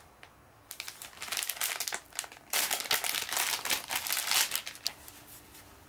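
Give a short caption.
A brown paper shopping bag crinkles and rustles in irregular bursts as a soft top is pulled out of it, with quieter gaps between handlings.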